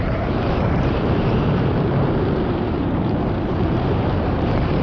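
Steady wind buffeting a helmet-mounted camera's microphone, mixed with the rumble of mountain bike tyres on a rough dirt trail during a fast downhill run.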